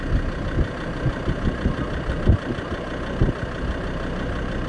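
Car engine idling steadily, with a few short low thumps over it.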